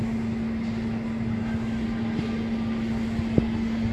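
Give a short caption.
Steady machine hum with one constant low-pitched tone, and a few faint clicks.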